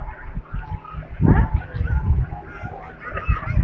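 Busy beach ambience: irregular gusts of wind rumbling on the phone's microphone, with scattered short calls and shouts from the crowd.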